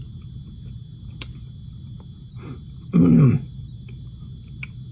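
A man's short, low throat-clearing grunt about three and a half seconds in, falling in pitch and the loudest sound. Two small sharp clicks come before and after it, over a faint steady high tone and low room hum.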